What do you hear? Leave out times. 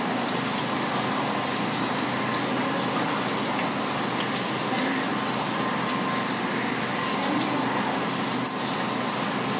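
Heavy rain falling steadily, with a few brief bird calls over it now and then.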